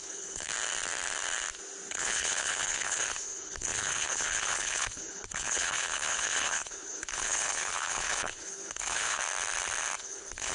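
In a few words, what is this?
welding arc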